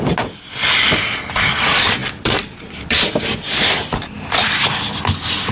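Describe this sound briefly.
Scratching, tracing and brushing by hand across a paper calendar page: faint, irregular scraping strokes with a few sharper clicks.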